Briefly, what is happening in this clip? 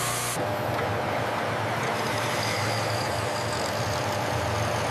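A run of machine-shop sounds in several spliced segments.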